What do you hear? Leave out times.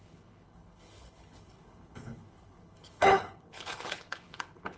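Soft hand-kneading of dough.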